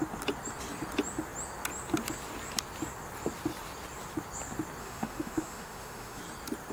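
Eldredge Automatic chain stitch sewing machine, a Willcox & Gibbs clone, hand-cranked slowly: faint mechanical clicks of the stitching mechanism, about two or three a second and unevenly spaced. A faint insect chirps steadily behind it.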